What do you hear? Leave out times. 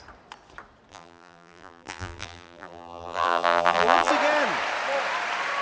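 A table tennis rally.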